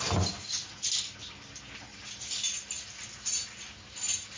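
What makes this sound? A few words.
measuring spoons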